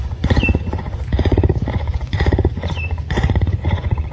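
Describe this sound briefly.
Cougar purring while its chin is scratched.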